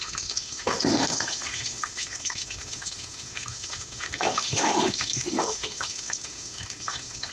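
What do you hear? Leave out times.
Breaded cow's brain pieces frying in hot oil in a pan: a steady sizzle dense with small crackles and pops, swelling louder several times.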